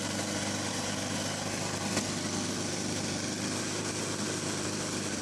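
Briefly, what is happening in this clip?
Walk-behind lawn mower's small single-cylinder engine running steadily on gasoline vapor drawn from a homemade bubbler jar.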